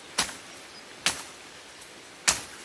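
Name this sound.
breaking sticks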